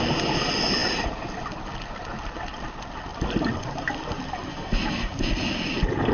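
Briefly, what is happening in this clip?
Scuba breathing heard underwater.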